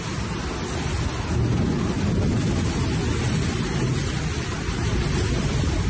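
Storm wind and rain blowing hard, with a heavy low rumble of wind on the microphone that surges louder about one and a half seconds in.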